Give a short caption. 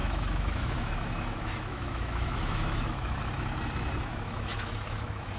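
Loaded Hyundai dump truck's diesel engine running as the truck moves at low speed.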